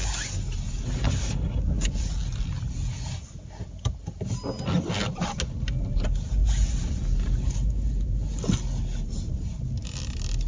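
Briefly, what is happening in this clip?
A car accelerating hard through deep snow on studded winter tyres (Kumho WinterCraft SUV Ice WS31), engine and tyres loud under load, with sharp scrapes and knocks of snow against the car.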